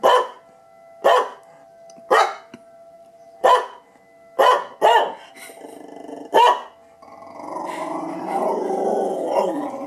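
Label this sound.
dog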